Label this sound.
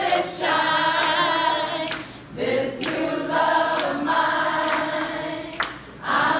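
group singing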